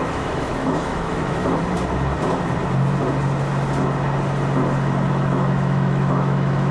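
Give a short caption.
Diesel limited-express railcar running at speed along the track.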